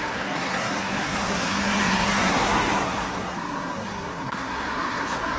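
Street traffic: a motor vehicle's engine hum over the general traffic noise, swelling about two seconds in and fading, with a short knock near the end.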